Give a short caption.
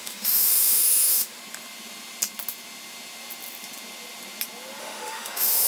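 Makita 18V cordless drill boring pocket holes through a Kreg pocket-hole jig into a wooden board.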